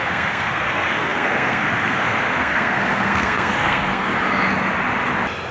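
Steady hum of a distant engine with a faint low tone in it, dropping away near the end.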